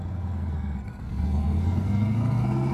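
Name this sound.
car engine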